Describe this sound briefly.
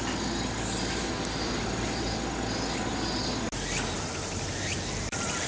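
Insects chirping in a steady outdoor chorus.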